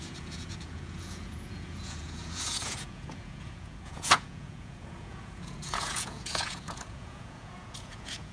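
Printed paper sheets rustling and crinkling as they are handled, with one sharp click about halfway through.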